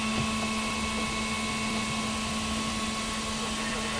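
Steady drone of a Cessna 172's engine and propeller at taxi power, heard inside the cabin, with a constant low hum.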